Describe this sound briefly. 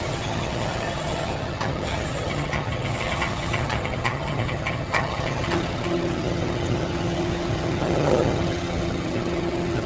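Mobile crane's diesel engine running steadily while lifting an ore wagon, with a held whine that steps up and down in pitch now and then.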